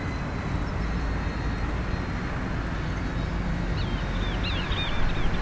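Wind rumbling on an outdoor microphone, with a bird singing a short run of quick warbled chirps a bit more than halfway through.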